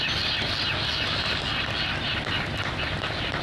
Charlie Barracks ... Sand Island ... Midway Atoll ... dark and drizzling ... mic is 3m from male on nest ... the birds whinny ... sky moo ... groan ... clapper their bills ... sounds from white terns and black-footed albatross ... bonin petrels ... Sony ECM 959 one point stereo mic to Sony minidisk ...
United States, 19 December 1997